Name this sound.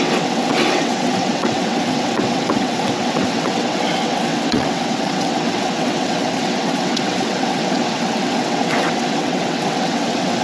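frying pan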